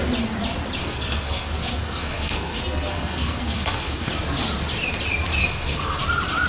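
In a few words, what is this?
bird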